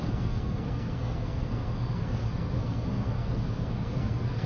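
Steady low machinery drone of a commercial kitchen, an even rumbling hum with no break or change.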